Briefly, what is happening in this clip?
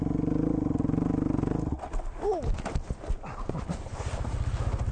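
Dirt bike engine running under way off-road, its revs rising and falling with the throttle.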